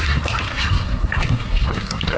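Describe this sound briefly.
Small waves lapping and slapping irregularly against the hull of a kayak, over a low rumble of wind on the microphone.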